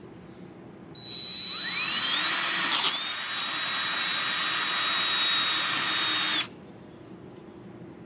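Cordless drill with a wood bit boring into a solid plastic mounting base. The motor spins up with a rising whine, then runs at a steady high whine for about five seconds, with one sharp crack partway through, and cuts off abruptly.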